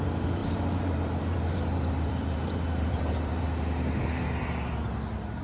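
Diesel engine of an eight-wheel tipper truck running steadily, a constant low hum, while the hydraulic ram raises the tipper body.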